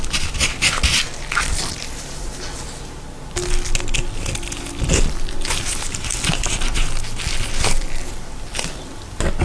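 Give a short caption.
Hand files rasping back and forth across a chrome-plated watch case, grinding off the old chrome.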